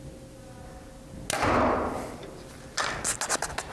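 Bowtech Core SR compound bow, drawn at 70 pounds, fired once about one and a half seconds in: a sudden sharp snap of the string that dies away over about half a second. Near the end comes a quick run of light clicks and rattles, which the archer puts down to a tag hanging on the bow.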